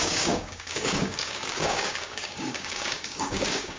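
Plastic wrap crinkling and rustling around a new radiator as it is lifted out of its cardboard box and handled, loudest in the first half second.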